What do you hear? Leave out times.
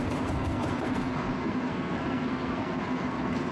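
Steady hum and hiss, like a fan running, with faint light clicks of small tools and parts being handled at a soldering bench.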